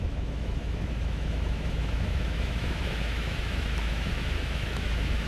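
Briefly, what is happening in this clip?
Cessna 172 Skyhawk's piston engine and propeller running steadily at low taxi power, a constant low drone with a rushing hiss, as heard inside the cockpit.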